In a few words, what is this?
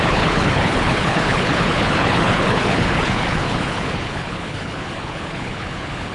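rushing noise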